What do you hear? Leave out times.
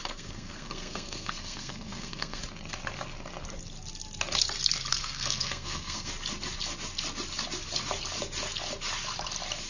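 Tap water running into a ceramic washbasin, splashing unevenly as a hand and scrub brush work under the stream.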